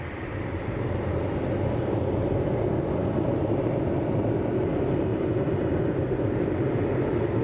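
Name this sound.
jet engine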